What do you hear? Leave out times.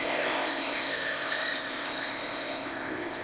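Several radio-controlled tunnel-hull model racing boats running at speed, their small engines whining together as several overlapping notes that rise and fall as the boats pass and turn.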